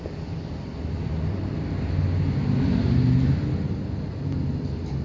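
Low engine hum of a motor vehicle, swelling about two seconds in and easing again after about three and a half seconds.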